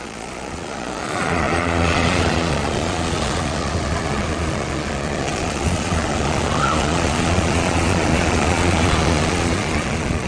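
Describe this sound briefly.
Ocean surf breaking and washing against rocks and shore, with wind buffeting the microphone.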